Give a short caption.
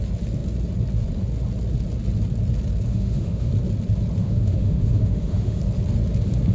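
Car cabin noise while driving on a rain-soaked road: a steady low rumble of tyres on wet asphalt and the engine, growing steadily louder.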